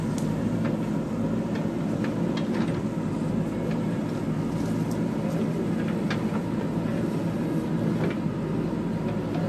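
JCB 3DX backhoe loader's diesel engine running steadily under load while the backhoe bucket digs into the roadside soil, with scattered sharp clinks and knocks.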